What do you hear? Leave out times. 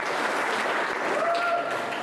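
Audience applauding.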